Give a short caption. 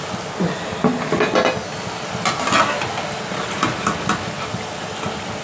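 Oil sizzling steadily around thattai (flat rice-flour crackers) deep-frying in a metal wok.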